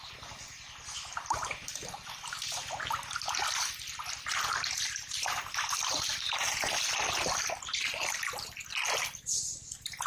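Shallow muddy water sloshing and splashing as hands grope through it and legs wade, with a couple of sharper splashes. It starts faint and gets louder from about three and a half seconds in.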